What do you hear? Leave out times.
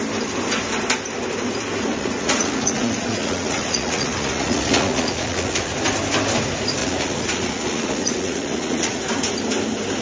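Electric garlic clove separating machine running: a steady motor and drum hum under a continuous rattle of garlic passing through, with scattered sharp clicks throughout.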